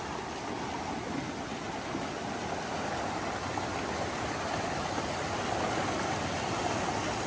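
Rushing waterfall water: the steady roar of white water pouring over rocks, heard close up.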